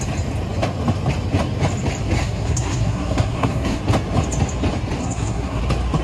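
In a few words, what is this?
train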